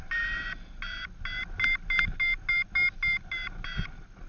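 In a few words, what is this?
variometer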